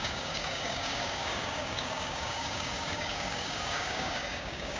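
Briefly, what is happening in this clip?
Compressed-air paint spray gun hissing over a steady mechanical noise.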